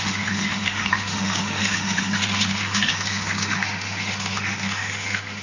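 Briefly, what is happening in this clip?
Water gushing and bubbling into a foaming filter barrel of a fish-rearing system, over a steady low electric hum.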